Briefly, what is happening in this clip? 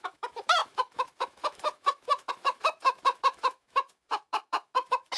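Chicken clucking.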